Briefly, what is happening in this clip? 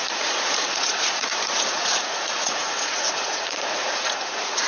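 Close handling of a knife and its leather sheath: small clicks, taps and rustles of hands on the metal bolster and sheath.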